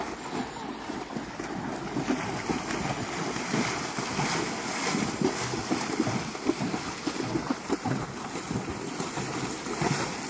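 Two horses wading through a shallow river, their legs splashing and churning the water in a continuous run of irregular splashes.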